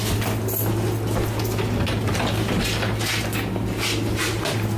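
Scattered light knocks and rustles over a steady low hum; the hum cuts off near the end.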